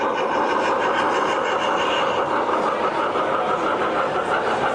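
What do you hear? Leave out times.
Large-scale model steam locomotive running along the track, with a quick, even chuffing rhythm.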